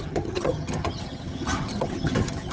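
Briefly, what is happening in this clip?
Racing pigeons cooing.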